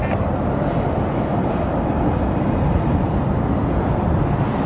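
Highway traffic passing, a steady rumble of tyres and engines from trucks and cars, with wind on the microphone. A brief high squeak sounds near the start.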